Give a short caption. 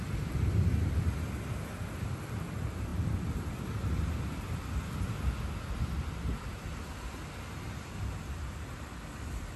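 Heavy rain falling steadily.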